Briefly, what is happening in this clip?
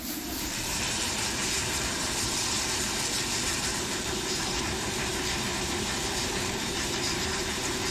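Steam locomotive running along the track, heard from a camera held outside the cab window: a steady, loud rush of running noise with no clear rhythm.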